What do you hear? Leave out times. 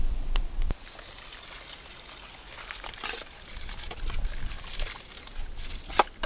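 Water sloshing and splashing in a large metal pot as it is set on a wood fire and wet urad dal is poured into it, over the irregular crackle of the burning wood.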